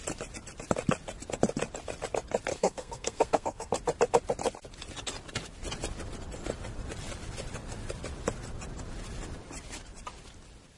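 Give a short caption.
Gloved hands pressing and smoothing wet cement mortar on a sculpture, with irregular scraping, rubbing and soft knocks.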